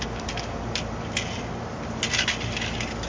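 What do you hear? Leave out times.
Scattered metallic clicks and clinks of small printer metal parts and a motor being pried and pulled apart with pliers, some in quick clusters, over a steady low hum.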